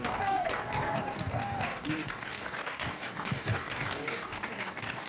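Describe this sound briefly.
Audience applauding.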